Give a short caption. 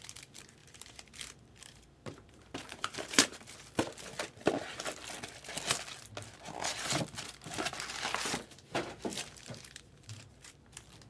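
Foil Topps Chrome trading-card pack wrappers being torn open and crinkled by hand, in irregular bursts.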